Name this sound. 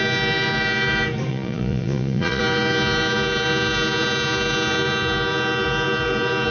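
train horn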